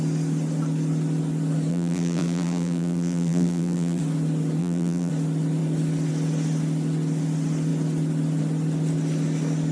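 A steady low hum from a motor or appliance, with faint soft rustling of hands dredging chicken in flour in a steel bowl.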